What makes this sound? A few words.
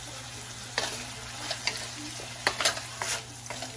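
frying pan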